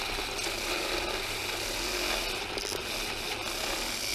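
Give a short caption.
Handheld rotary tool grinding inside a hole in a metal fork part, porting it.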